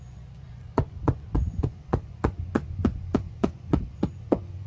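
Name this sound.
hammer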